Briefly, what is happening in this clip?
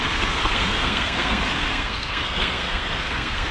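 Steady rushing noise of wind and river waves at the shore, even throughout with no distinct events.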